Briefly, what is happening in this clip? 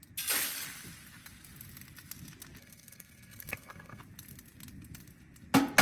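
Eggs cracked one at a time on the rim of a metal frying pan.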